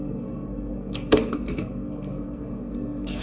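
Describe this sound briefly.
A few sharp clinks of a metal fork against a ceramic bowl, with wet mouth sounds of eating and licking fingers, over a faint steady hum.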